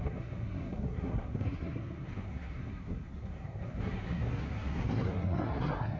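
Wind buffeting the helmet camera's microphone: a steady, loud, low rumble that grows a little stronger about four to five seconds in.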